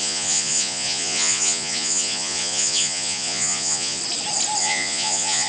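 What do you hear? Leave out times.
A steady, high-pitched insect drone.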